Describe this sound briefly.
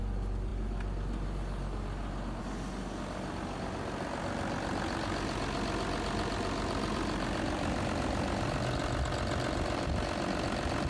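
VW 2.5 TDI V6 diesel engine (code BDH) running steadily at idle.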